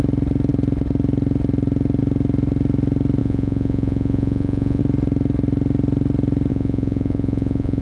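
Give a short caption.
Yamaha Warrior 350 ATV's single-cylinder four-stroke engine idling steadily, heard close up from a camera mounted on the quad.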